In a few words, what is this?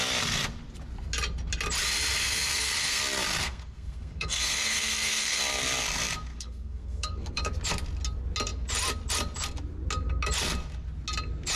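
power tool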